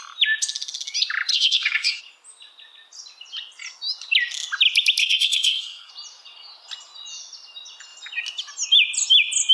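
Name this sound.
bird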